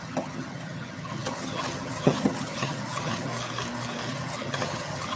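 Wire balloon whisk stirring thin cake batter in a stainless steel bowl: faint, irregular tapping and scraping of the wires against the metal, with one sharper clink about two seconds in.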